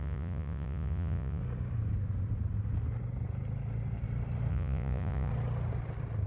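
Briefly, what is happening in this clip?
2013 Polaris Sportsman 550 EFI ATV's single-cylinder four-stroke engine running while it is ridden at low speed, the engine note rising and easing with the throttle.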